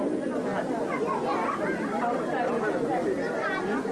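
Shoppers and stall-keepers chattering, many voices overlapping at a steady level with no single voice standing out.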